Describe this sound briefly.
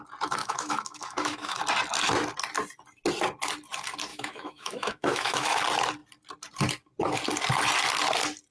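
A jumbo pack of baseball cards being torn open, its wrapper crinkling and the cards rustling as they are handled, in many short noisy bursts.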